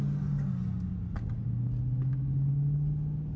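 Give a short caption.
Dodge Challenger R/T's 5.7-litre HEMI V8, heard inside the cabin.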